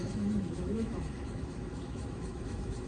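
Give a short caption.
Light scratching strokes of a small nail tool worked on a toenail.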